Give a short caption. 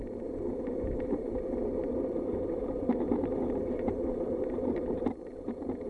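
Bicycle and Weehoo trailer bike rolling over a gravel road: steady rumble of tyres and frame, with occasional sharp knocks from bumps.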